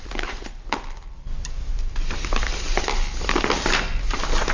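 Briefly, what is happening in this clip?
Paper script pages rustling and crinkling as they are handled and turned, in short irregular strokes.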